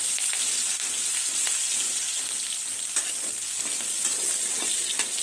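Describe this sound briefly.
Onion, garlic and green chillies sizzling steadily in hot oil in a metal karahi, with the spatula scraping and clicking against the pan now and then as it stirs.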